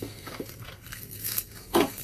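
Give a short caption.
Scissors snipping away a steam humidifier tank's overheated rubber insulator, the burnt, crumbling rubber tearing as it is cut.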